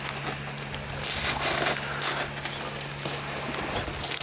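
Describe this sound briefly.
Small pebbles on a shingle beach clicking and rattling in irregular, quick taps as they are moved, with a faint steady hum underneath.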